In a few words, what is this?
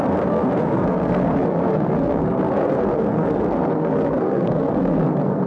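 jet engine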